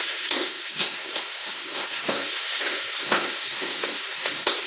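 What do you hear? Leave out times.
Minced pork and chopped garlic sizzling in hot oil in a wok, with a metal spatula scraping and tapping against the pan as it is stir-fried.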